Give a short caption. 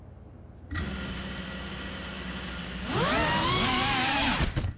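3.5-inch cinewhoop FPV drone's brushless motors.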